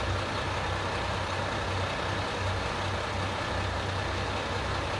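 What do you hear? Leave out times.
Diesel railcar engine running steadily, with a deep hum.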